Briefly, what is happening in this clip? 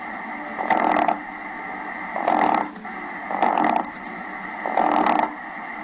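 EMG amplifier loudspeaker playing a classic myokymic discharge.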